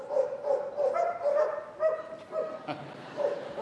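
Police dog barking repeatedly in short, pitched barks, about two to three a second.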